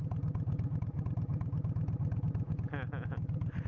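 Honda Shadow VLX motorcycle's V-twin engine idling steadily, an even low pulsing beat. A short burst of laughter comes near the end.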